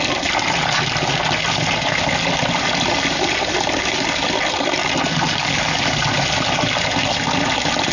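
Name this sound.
water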